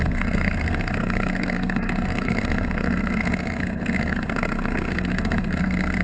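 Small homemade boat's motor running steadily with the boat under way at a constant speed.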